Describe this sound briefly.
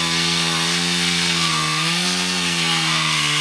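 Two-stroke chainsaw running at high revs as it strips bark along the top of a log, its pitch dipping and recovering over and over as the chain bites in under load.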